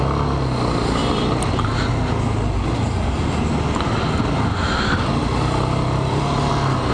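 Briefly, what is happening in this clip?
Motorcycle engine running under way through city traffic, its note rising and falling with the throttle over a steady rushing road noise.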